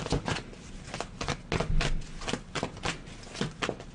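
A deck of tarot cards being shuffled by hand: an uneven run of light card slaps and clicks.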